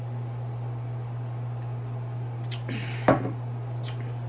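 Drinking soda from a glass, with a short sharp mouth sound a little past three seconds in, the loudest moment, then a light tap near four seconds as the glass is set down. A steady low hum runs underneath.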